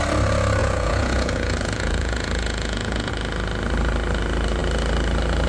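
Mastercraft 20V cordless reciprocating saw running steadily, its blade cutting through a piece of very hard pallet wood.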